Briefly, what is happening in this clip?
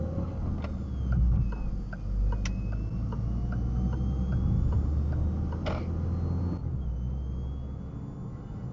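Low, steady engine and road rumble of a car heard from inside the cabin through a dashcam microphone. Three sharp clicks are spread through it, along with faint, regular small ticks.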